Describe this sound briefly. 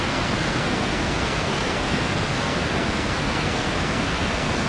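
Iguazu Falls: a huge waterfall's water plunging over the cliffs into its spray-filled gorge, heard as a loud, steady, unbroken rush.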